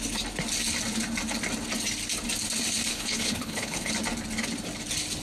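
Mongolian gerbils running in a wooden exercise wheel: a quick patter of small feet over a low whir of the turning wheel, which stops shortly before the end with a single click.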